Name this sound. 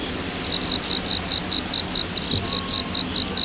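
cricket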